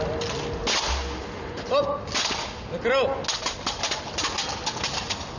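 Rifle drill: hands slapping and gripping wooden-stocked rifles and the rifles being clacked into position by a squad in unison. The sharp clacks come in quick clusters throughout, with a short shouted call or two between them.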